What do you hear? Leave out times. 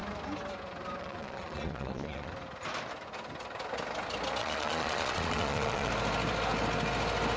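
Massey Ferguson 260 tractor's three-cylinder diesel engine running at idle.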